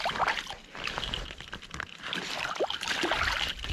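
Water splashing and sloshing in irregular bursts.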